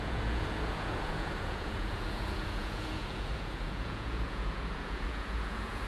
Xida Rd., East Dist., Hsinchu City - the underground passage
Walk through the underground passage, Traffic sound
Hsinchu City, East District, 新竹市西大路人行地下道, January 2017